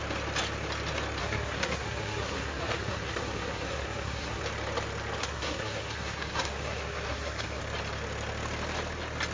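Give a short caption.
Powertrac Euro 50 tractor's diesel engine running steadily under load, driving a power harrow that churns through stony soil with a gritty rattle and scattered sharp clicks.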